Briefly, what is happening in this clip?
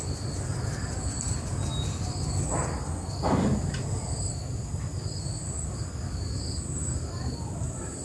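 Insects calling steadily.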